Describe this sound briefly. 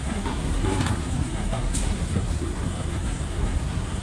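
Airport moving walkway running.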